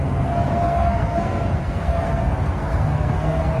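Steady rumble of an airliner's jet engines passing low overhead, with a faint high whine, over the hum of motorway traffic and wind on the microphone.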